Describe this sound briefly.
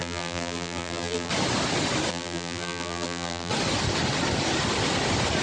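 Steady rushing of flowing water, with wind buffeting the microphone in a low, fluttering rumble.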